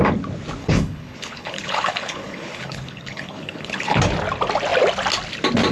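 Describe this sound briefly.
Water splashing irregularly as a hooked blue catfish thrashes at the surface beside the boat while it is being landed by hand.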